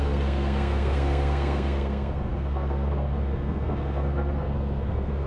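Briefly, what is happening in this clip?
Outrigger boat's inboard engine running steadily at cruising speed, with a hiss of wash and wind that swells and fades several times.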